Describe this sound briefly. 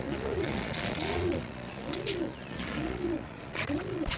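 Domestic pigeons cooing.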